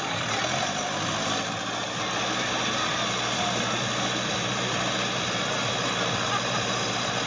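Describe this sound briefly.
Deutz-Fahr Agrolux 60 tractor's diesel engine running steadily under load as it pulls a Lemken plough through the soil.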